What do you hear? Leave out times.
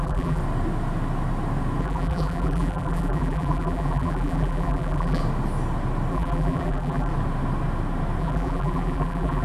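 Hanshin Namba Line electric train running on the rails, heard from inside the car: a steady rumble of wheels on track with a steady hum.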